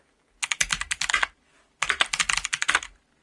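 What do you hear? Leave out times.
Typing on a 60% mechanical keyboard fitted with Kailh Speed Gold clicky switches on a brass plate in an aluminum case, with GMK keycaps: sharp key clicks in quick runs broken by short pauses.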